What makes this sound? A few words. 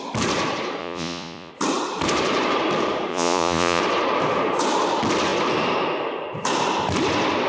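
racquetball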